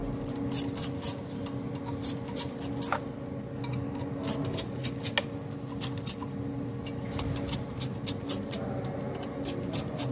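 Hand ratchet clicking in short irregular runs as the fuel rail bolts are undone, over a faint steady background hum.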